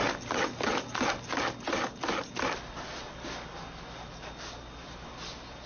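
Wire whisk beating thick batter in a plastic bowl, quick strokes about four to five a second, stopping about two and a half seconds in. After that, a low steady kitchen background with a single click near the end.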